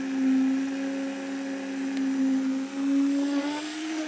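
Concrete poker vibrator running in fresh concrete with a steady high-speed motor hum. Its pitch lifts slightly near the end as the poker is shifted in the mix.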